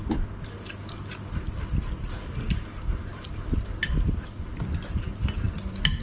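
Metal spoons clinking and scraping against ceramic plates and a serving dish during a meal: short, scattered clicks over a low steady hum.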